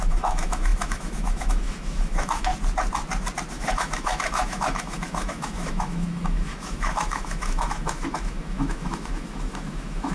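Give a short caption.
Wooden scratch stick scraping the black coating off a scratch-art page in quick, short strokes, a faint fine scratching that comes in runs.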